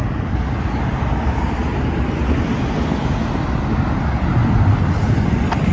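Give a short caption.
Steady city road traffic.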